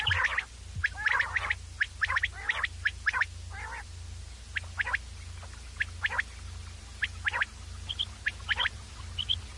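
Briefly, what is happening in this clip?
Common quail calling.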